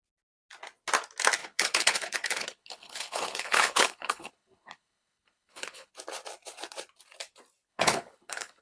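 Scissors snipping open small paper mix packets, with paper rustling and crinkling as the powder is shaken out, in a string of short scratchy bursts with a brief pause around the middle.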